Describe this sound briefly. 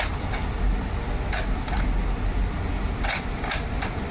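Steady low rumble.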